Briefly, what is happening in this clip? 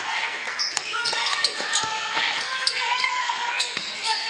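Basketball dribbled and bouncing on a hardwood gym floor during live play, with many short thuds, under constant shouting and calling from players and spectators, echoing in a large gymnasium.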